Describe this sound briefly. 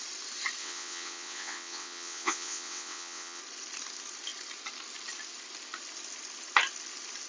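Pork belly sizzling steadily on a hot grill pan, with scattered sharp clicks and taps from kitchen scissors and a spatula as the meat is cut into pieces.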